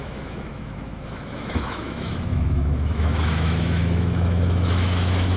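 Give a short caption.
Tour boat's engine running low.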